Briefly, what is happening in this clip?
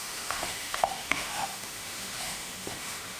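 Marinated chicken pieces sizzling as they fry in onion-tomato masala in a non-stick pan, stirred with a wooden spatula that scrapes and knocks against the pan now and then.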